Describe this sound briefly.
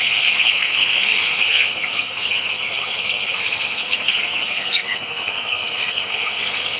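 A large flock of broiler chickens in a shed, thousands of birds calling together as a dense, continuous high-pitched chorus.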